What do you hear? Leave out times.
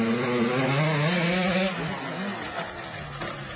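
Dirt bike engines revving, with the pitch rising and falling again and again as the throttle is worked.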